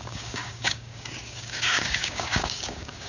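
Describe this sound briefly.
Paper handling, as of a picture book's page being turned: a faint rustle with a few small clicks scattered through.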